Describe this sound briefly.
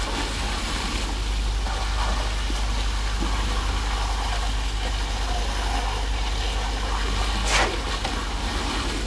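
Concrete pump's engine running steadily as it pumps concrete.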